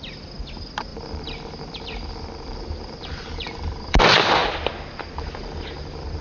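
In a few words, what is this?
rifle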